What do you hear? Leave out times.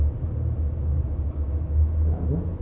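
A low, steady rumble.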